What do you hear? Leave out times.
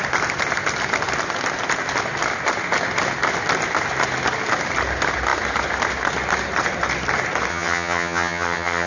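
A crowd applauding: many hands clapping continuously, with voices mixed in.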